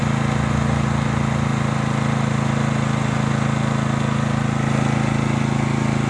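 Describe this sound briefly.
FTG 7700E petrol generator's 13.5 hp engine running at a steady speed, an even, unchanging hum.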